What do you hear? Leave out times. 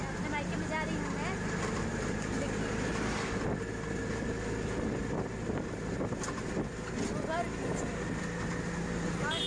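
A vehicle's engine runs steadily, heard from inside the moving vehicle along with road noise.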